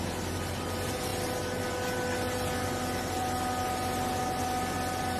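Vertical hydraulic clothing baler's electric motor and hydraulic pump running with a steady hum and whine while the ram presses down on the clothes. A higher whine joins about halfway through.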